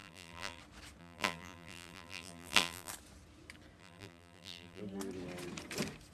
Prinzenallee, Soldiner Kiez, Wedding, Berlin, Deutschland - Prinzenallee 38, Berlin - Inside the corner shop
Prinzenallee 38, Kundin im Zigarettenladen.